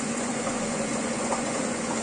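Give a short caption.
A pot of soup bubbling at a steady boil, over a constant low hum. A few faint clicks come through.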